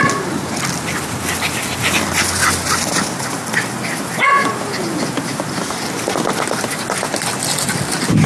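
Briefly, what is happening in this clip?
Dogs playing.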